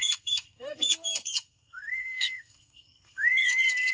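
Common myna calling: sharp chirps and short rising whistles, then a long steady whistle held for over a second near the end.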